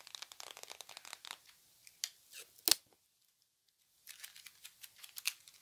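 A roll of adhesive tape handled close to the microphone: a run of fine crackles and light taps, then a single sharp click about three seconds in. After about a second of silence, another close, crackly object-handling sound follows.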